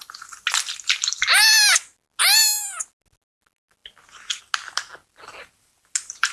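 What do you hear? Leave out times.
Baby tabby kitten mewing.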